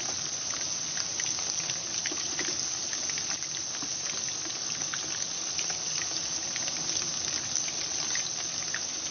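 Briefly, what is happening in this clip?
Pieces of battered food deep-frying in a pan of hot oil: a steady, dense sizzle full of small crackles and pops.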